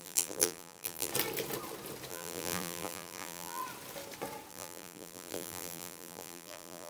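Chopped bell pepper pieces tumbling from a bowl into a basin of tomato juice: a quick run of clicks and soft plops at first, then a steady wet rustle as the pieces pile up.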